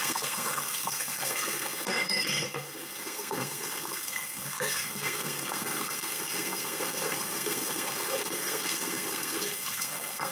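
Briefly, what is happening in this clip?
Kitchen tap running steadily into a metal saucepan in a stainless-steel sink while dishes are rinsed by hand. Glasses and pots knock and clink now and then.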